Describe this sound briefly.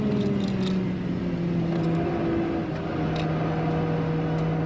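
Renault Clio's engine lapping a circuit, heard from on board and loud throughout.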